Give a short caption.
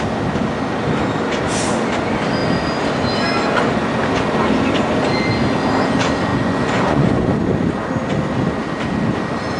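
New York City subway train running on steel rails: a steady rumble with the clickety-clack of wheels and faint, thin wheel squeal coming and going.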